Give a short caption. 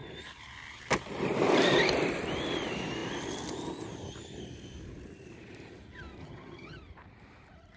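Electric motor of a Rival MT8 RC monster truck running on 6S, whining up and down in pitch with bursts of throttle, over the noise of its tyres rolling on the ground.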